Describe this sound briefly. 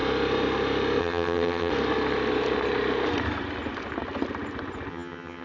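Motorcycle engine running while riding along a gravel dirt road.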